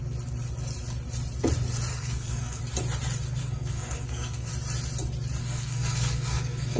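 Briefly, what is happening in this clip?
A plastic bag crinkling and rustling as it is handled, in scattered crackles, over a steady low hum.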